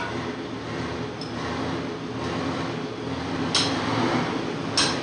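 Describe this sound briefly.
A steady mechanical drone.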